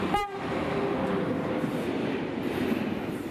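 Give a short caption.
Freight train headed by a class 181 electric locomotive passing close by.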